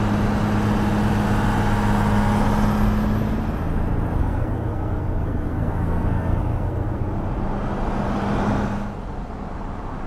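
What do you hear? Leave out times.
Audi A7 Sportback driving past.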